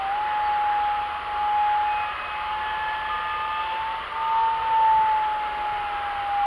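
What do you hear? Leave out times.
Arrows Hobby Viper electric ducted-fan model jet flying, its fan giving a steady whine that drifts a little in pitch with the throttle.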